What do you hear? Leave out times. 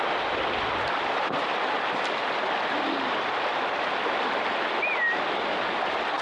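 Shallow forest creek running, a steady rush of water.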